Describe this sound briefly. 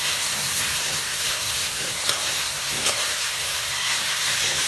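Chicken and shredded lemongrass sizzling as they are stir-fried in a stainless steel wok: a steady frying hiss.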